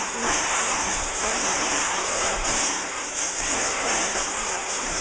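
Steady rustling hiss of kite fabric being handled and pulled, with uneven swells, as the stuffed body of a parafoil kite is drawn out of its sewn burrito roll.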